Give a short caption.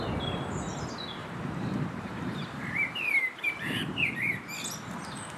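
Common blackbird singing.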